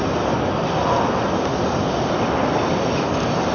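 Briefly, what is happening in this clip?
Long freight train of ore hopper wagons rolling past at a distance, a steady rumble of wheels on rails with a faint high ringing above it.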